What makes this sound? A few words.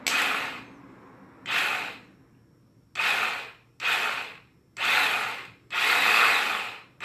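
starter motor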